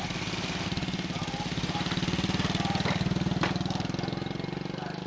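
Small motorcycle engine running close by, with a low, even pulse. It grows louder toward the middle and cuts off sharply just before the end.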